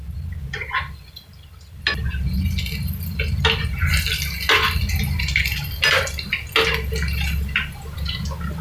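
Lauki (bottle-gourd) kofta balls deep-frying in hot oil in a kadhai. The sizzle grows louder about one and a half seconds in, with irregular sharp clicks and crackles as a spoon turns the balls in the pan.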